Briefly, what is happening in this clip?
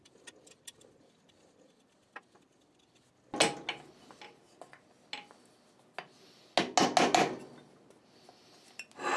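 Metal clinks, taps and scrapes from the steel housing and parts of an electric motor being handled and worked apart on a workbench.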